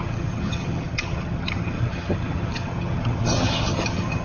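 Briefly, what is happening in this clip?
Chopsticks clicking and scraping on a ceramic plate while noodles are eaten, with three short bursts of slurping, over a steady low hum.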